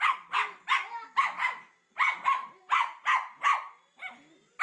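Dog barking excitedly at a helicopter, sharp barks about three a second in runs, with a short break about two seconds in.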